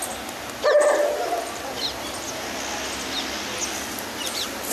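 A dog gives a single short bark about a second in. Faint bird chirps sound in the background.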